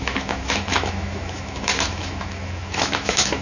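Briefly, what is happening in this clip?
A folded paper leaflet being unfolded and handled: faint, scattered paper rustles and crinkles, coming in two clusters.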